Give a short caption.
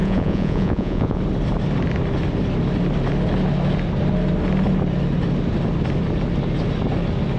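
Side-by-side UTV engine running at a steady cruising pace, recorded from the vehicle's own onboard camera, with some wind on the microphone.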